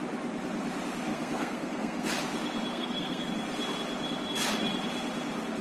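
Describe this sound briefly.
A steady engine drone.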